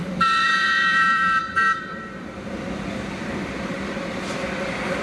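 A heritage train's whistle gives one long blast of about a second, then a short toot, before the train's rumble on the rails grows steadily louder as it approaches, with a brief hiss near the end.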